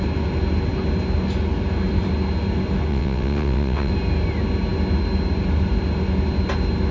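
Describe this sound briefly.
Airliner cabin noise during taxi: the jet's steady low rumble, with a thin steady high whine over it and a few faint clicks.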